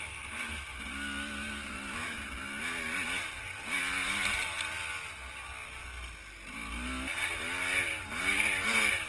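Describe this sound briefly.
Enduro dirt bike engine under way on a trail.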